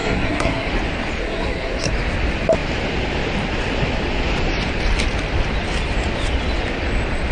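Small clicks from handling camp-stove gear, with one sharp metallic clink about two and a half seconds in, over a steady outdoor background hiss.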